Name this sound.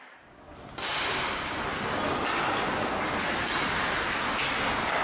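ice hockey game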